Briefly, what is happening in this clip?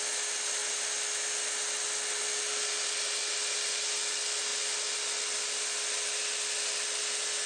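Belt grinder running with a steady hum and a continuous hiss as a large Bowie knife's steel edge is held against the slack section of its abrasive belt to sharpen it.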